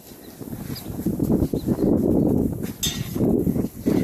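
Irregular knocks and scuffs of a hot powder-coated steel bracket being lifted out of an oven on a wire hook and hung up, with a brief metallic clink about three seconds in.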